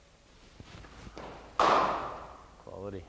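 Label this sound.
cricket bat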